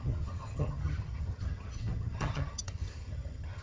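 Two dogs play-fighting on a rug: panting and scuffling, with a few soft thumps and a couple of sharp clicks around the middle.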